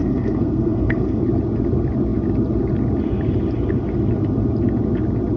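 A cat eating dry kibble from a bowl, faint irregular small crunches over a steady low background hum.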